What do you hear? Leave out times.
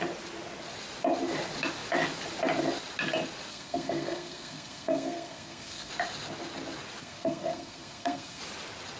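Small wooden binzasara plates clacking against one another as they are handled and stacked one by one, giving a series of short, hollow wooden knocks at an uneven pace.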